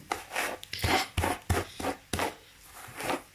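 A hairbrush raked quickly through long hair, about three brisk strokes a second.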